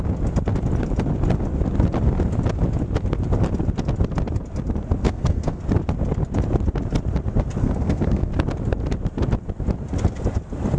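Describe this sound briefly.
Vehicle driving on a paved highway, a steady low rumble of road and engine noise with wind buffeting the microphone, which adds frequent crackles.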